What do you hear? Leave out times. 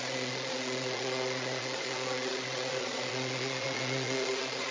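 Festool ETS 125 random orbital sander running on primed drywall patches, with the suction of a Festool CT Midi dust extractor drawing through the hose. A steady whine and hiss, its low hum wavering slightly in pitch.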